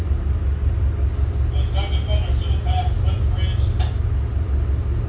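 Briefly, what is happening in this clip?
Tugboat's diesel engines running with a steady low drone, heard inside the wheelhouse.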